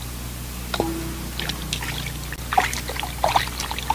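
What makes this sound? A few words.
water splashing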